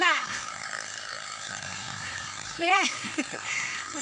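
Two short vocal exclamations with gliding, falling pitch, one just after the start and one about three seconds in. Under them runs the steady low hum of a mini excavator's engine.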